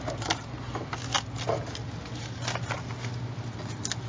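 Irregular sharp clicks and short scrapes of a metal scraper worked along fiberglass laminate in a taped wooden mold, over a steady low hum.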